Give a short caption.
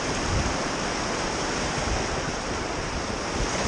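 Whitewater rapids rushing steadily around a raft, with wind on the microphone rumbling in irregular low gusts.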